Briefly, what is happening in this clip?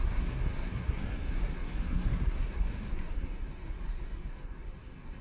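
Heard from inside the cabin, a 2011 Chevrolet Volt at speed on a road course: steady tyre, road and wind noise over a low rumble, with a faint whine that shifts in pitch now and then.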